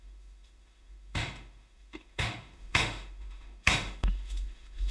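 Four heavy blows, irregularly spaced between about one and four seconds in: a door being forced open during a police breach.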